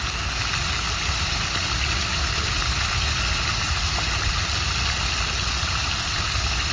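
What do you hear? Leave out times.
Pond fountain's spray falling back into the water, making a steady splashing hiss, with a low steady rumble underneath.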